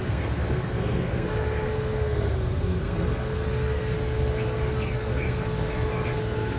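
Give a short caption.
Airport crash fire truck heard from inside its cab, running with a loud steady drone while it drives and pumps water at the same time.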